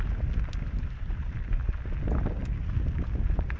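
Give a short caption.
Wind buffeting the microphone of a camera on a moving mountain bike, over the rumble of knobby tyres rolling on a loose gravel track, with scattered rattles and knocks as the bike jolts over stones.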